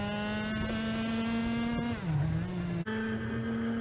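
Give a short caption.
IAME X30 125cc two-stroke kart engine at high revs, its pitch climbing slowly.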